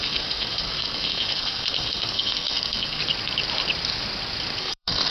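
Hedgehog eating at a feeding tray: faint, quick smacking and crunching clicks over a low hiss, busiest in the middle, broken by a short gap near the end.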